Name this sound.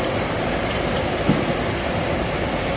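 model train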